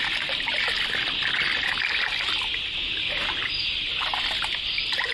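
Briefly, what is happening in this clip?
Milky vaccine water being scooped up with a small plastic tub and poured back into a plastic bucket, splashing and trickling over and over as it is mixed. A steady high hiss runs underneath.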